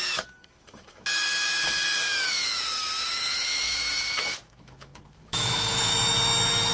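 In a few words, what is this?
cordless screwdriver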